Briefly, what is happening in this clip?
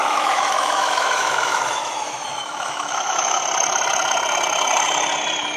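Bachmann OO gauge Class 37 model playing a recorded English Electric Class 37 diesel engine sound from its decoder and speakers as it runs past, with a high whistle that falls slowly in pitch.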